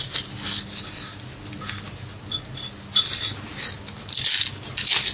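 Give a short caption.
Hands tearing and crinkling a toy doll's paper and plastic packaging tags: irregular rips, rustles and small clicks.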